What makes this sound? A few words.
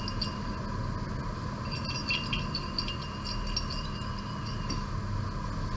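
glass flask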